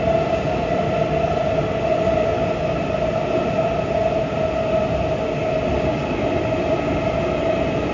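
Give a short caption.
Running noise inside a Tobu 9050-series electric train car travelling through a subway tunnel.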